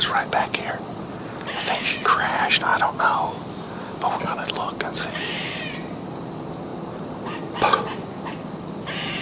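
A man's whispered speech in short phrases with pauses between them.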